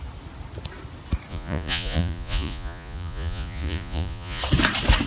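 A four-month-old Alaskan malamute puppy humping a large plush teddy bear: faint, irregular scuffling and rustling of fur against the plush, growing louder near the end.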